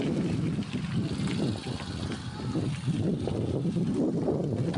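Wind buffeting the microphone while riding, a loud uneven rumble with the passing road and vehicle noise underneath.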